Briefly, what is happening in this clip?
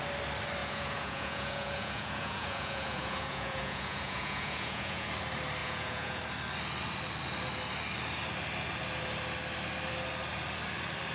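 Diesel engines of two farm tractors, a Fiat 480 and a Fiat 640, running steadily under load as they pull a loaded sugarcane trolley in tandem, one chained in front of the other.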